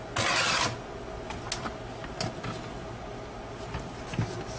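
Commodore LCD circuit boards being handled and tilted up out of the plastic bottom case. There is a brief scraping rustle about half a second in, then a few light clicks and taps.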